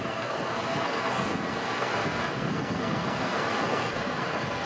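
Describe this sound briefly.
Fire trucks' diesel engines running steadily at a fire scene, a continuous rumble.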